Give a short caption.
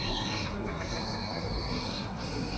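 Birds calling over a steady background hiss.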